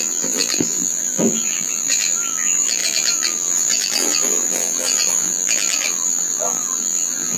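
Steady high-pitched insect drone, with birds calling over it: clusters of quick chirps and a run of short falling whistles, about one a second through the middle.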